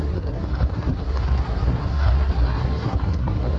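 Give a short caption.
Heavy, steady wind buffeting on the microphone with a deep rumble, as of a camera held out of a moving vehicle.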